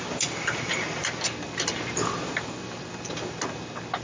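Scattered light clicks and taps at uneven intervals, about a dozen, the loudest about a second in, over faint room noise.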